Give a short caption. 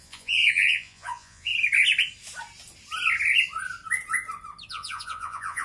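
White-rumped shama calling.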